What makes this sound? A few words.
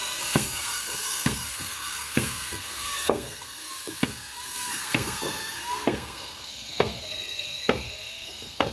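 mallet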